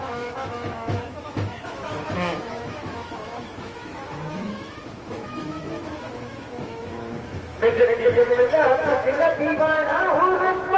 Soundscapes > Urban
India Bride (corteo starting)
Sound recorded in India that explores the loudness produced by human activity, machines and environments on cities such as New Delhi, Mumbay and Varanasi.